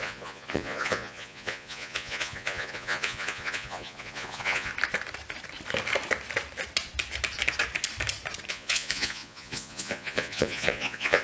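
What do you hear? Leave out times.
Maltese puppy scrabbling and scratching at a plastic laptop lid: rapid, irregular claw clicks and scrapes that come in flurries throughout.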